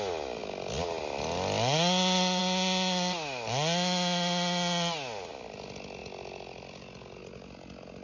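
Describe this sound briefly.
Two-stroke Stihl chainsaw cutting into a tree trunk for a felling cut. The engine speed rises to full throttle and sags again and again as the chain bites into the wood, with a few abrupt breaks.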